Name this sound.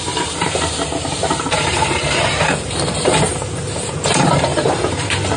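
hammering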